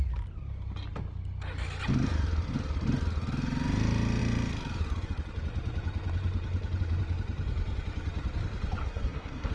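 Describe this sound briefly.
Off-road motorcycle engine revving hard and unevenly as it is ridden over rough, soft trail, its pitch climbing and dropping again and again.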